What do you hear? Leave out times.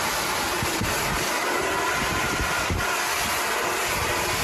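Handheld hair dryer with a concentrator nozzle running steadily, blowing air through hair held on a round brush. A few sharp knocks break in now and then.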